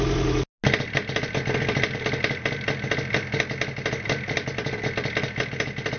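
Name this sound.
motorcycle engine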